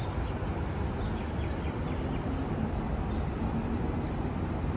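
Outdoor city ambience: a steady low rumble with many faint, short bird chirps over it.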